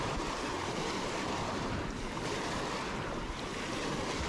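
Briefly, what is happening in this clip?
Gulf of Mexico surf.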